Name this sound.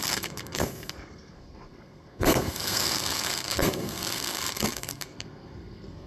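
fireworks cake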